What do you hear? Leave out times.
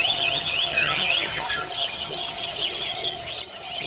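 Outdoor nature ambience.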